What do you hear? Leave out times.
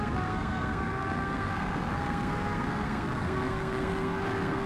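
Kawasaki Ninja H2's supercharged inline-four pulling hard at full throttle through the gears.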